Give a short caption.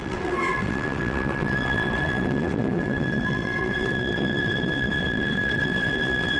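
Freight cars of a long, slow-moving Norfolk Southern train rolling round a curve, wheels squealing on the rails over the steady rumble and clatter of the wheels.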